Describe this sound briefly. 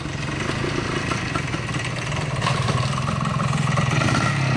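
Vintage trials motorcycle engine running at low speed while being ridden through a section, revving up and down in short throttle bursts.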